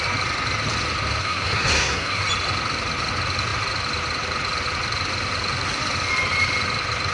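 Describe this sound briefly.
Hino container truck's diesel engine running at low revs as the rig manoeuvres slowly.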